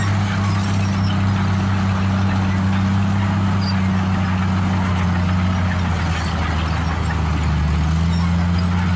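Komatsu D63E crawler bulldozer's diesel engine running under load as it pushes dirt with its blade. The engine note sags for a second or two past the middle, then picks back up.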